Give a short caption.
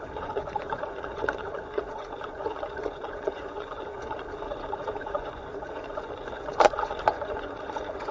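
Rattle and rumble of a mounted camera jolting along a bumpy dirt trail, with wind and ground noise.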